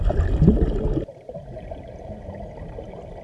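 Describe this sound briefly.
Scuba diver breathing through a regulator underwater: short hissing inhalations alternating with longer rumbling bursts of exhaled bubbles.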